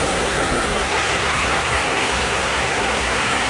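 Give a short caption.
Steady rush of water from a mountain stream's chain of small waterfalls and pools.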